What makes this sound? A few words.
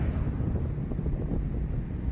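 road traffic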